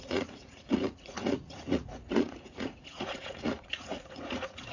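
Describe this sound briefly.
Close-miked crunching of ice cubes being bitten and chewed: a dense run of sharp cracks and crunches, one after another, with a few louder bites.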